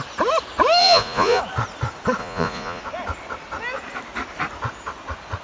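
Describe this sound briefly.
A small dog giving short, high barks and yelps now and then.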